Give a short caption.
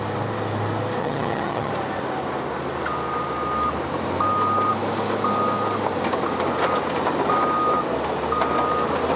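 Cat 950H wheel loader working close by.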